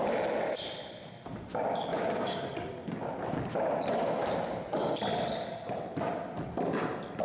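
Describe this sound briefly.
Racquetball rally: the ball is struck by racquets and hits the walls again and again, each impact echoing in the enclosed court. Short high squeaks of sneakers on the court floor come in between.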